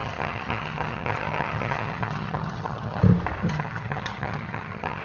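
Spectators applauding after a point, the clapping thinning out toward the end, with a brief voice a little past the middle.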